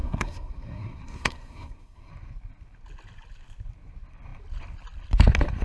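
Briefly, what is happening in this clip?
Hooked redfish thrashing at the water's surface beside a small skiff, slapping and splashing.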